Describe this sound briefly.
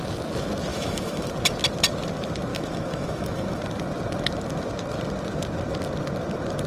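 Primus Omnifuel stove burner running with a steady hiss under a frying pan, with crackling from the frying eggs and occasional clicks of a utensil on the pan.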